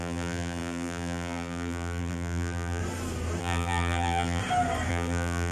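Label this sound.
rooster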